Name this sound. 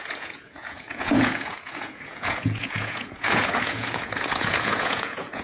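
plastic handling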